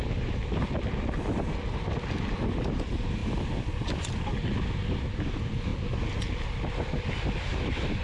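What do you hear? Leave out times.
Wind buffeting an action camera's microphone on a moving mountain bike: a steady, loud rumble.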